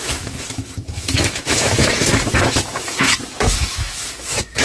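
A paper magazine being handled on a table: irregular rustling with light taps and knocks.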